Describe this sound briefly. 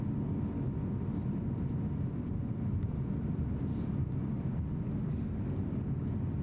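Cabin noise of an Airbus A350-900 taxiing: a steady low rumble with a faint steady whine above it and a few light clicks.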